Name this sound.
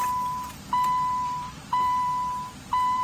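car engine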